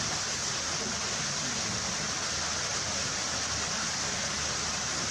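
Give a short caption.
Steady rushing of running water pouring into a polar bear enclosure's pool, a constant hiss-like wash.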